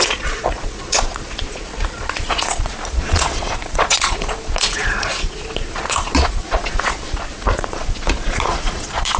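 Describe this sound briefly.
Close-miked chewing of a mouthful of butter chicken curry, with many irregular wet smacks and clicks from the mouth.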